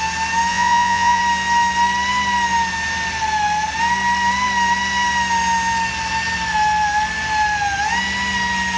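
A 2-inch pneumatic mini polisher runs with a steady high-pitched air-motor whine while its microfiber pad cuts oxidised single-stage paint with compound. The pitch wavers and dips slightly twice, about three and a half and eight seconds in, then recovers.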